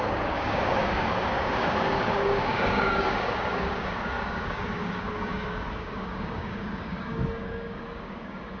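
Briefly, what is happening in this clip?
Electric locomotive hauling an Intercity train past the platform.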